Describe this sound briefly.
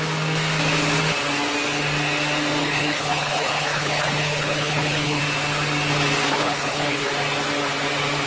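Electric handheld sander running steadily against a 3D-printed plastic ball, sanding down the high spots and ridges between its panels.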